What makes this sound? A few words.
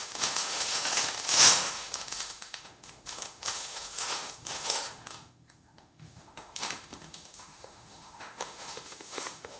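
plastic bag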